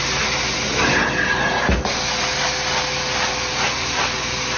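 Carpet-cleaning extraction hand tool drawing air and water up through carpet: a steady hiss of suction with a faint steady tone underneath. A brief whistle comes between about a half and one and a half seconds in, and there is a single knock about one and a half seconds in.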